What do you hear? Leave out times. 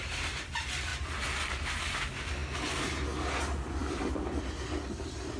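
Scrub sponge rubbing and swishing against a toilet bowl in foamy water: a steady scratchy scrubbing with a low hum underneath.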